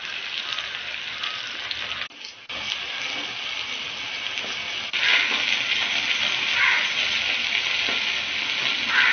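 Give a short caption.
Spice-coated fish shallow-frying in hot oil in a pan, a dense sizzling with spitting.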